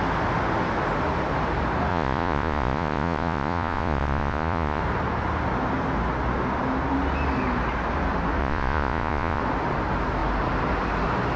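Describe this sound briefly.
Steady, even rumble of a Boeing 787-9 airliner's jet engines passing high overhead.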